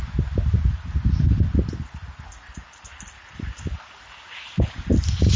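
Wind buffeting a phone's microphone: irregular low rumbling gusts through the first half and again near the end, with a quiet stretch between.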